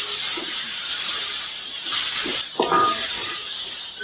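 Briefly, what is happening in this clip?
Meat pieces sizzling in hot oil in an aluminium wok, a steady hiss, with now and then the knock and scrape of a wooden spatula stirring them against the pan.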